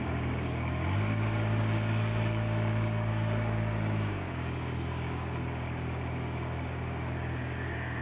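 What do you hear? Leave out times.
Diesel engine of a ride-on rice transplanter idling steadily.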